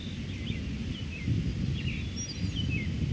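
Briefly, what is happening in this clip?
Wind buffeting the microphones as a steady low rumble, with small birds chirping over it.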